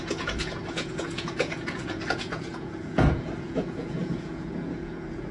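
Small plastic flip-top shaker cup of beaten eggs and spices being handled, with faint scattered clicks and rattles, then one sharp loud plastic snap a little past halfway as the lid is flipped open. A steady low hum runs underneath.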